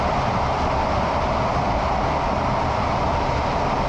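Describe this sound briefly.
Singapore MRT train (Thomson–East Coast Line) running at steady speed through an underground tunnel, heard inside the car by the doors: an even rushing noise over a low rumble.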